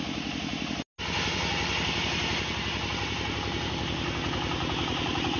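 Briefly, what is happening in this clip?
Large vertical band saw running steadily as a wood slab is fed through the blade, a continuous mechanical drone.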